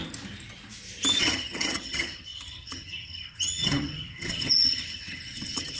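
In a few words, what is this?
finch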